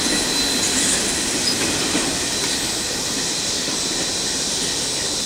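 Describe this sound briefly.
Empty CSX coal hopper cars rolling past on the rails: a steady rumble of wheels on track with a thin steady wheel squeal and scattered high squeaks.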